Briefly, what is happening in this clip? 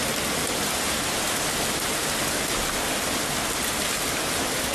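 Heavy rain falling steadily, a dense even hiss of drops hitting surfaces, with fine individual drop ticks.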